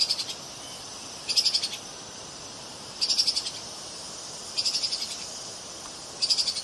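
Treeshrew (Tupaia) calling: five short, rapid pulsed trills, each about half a second long, repeating about every second and a half over a steady background hiss.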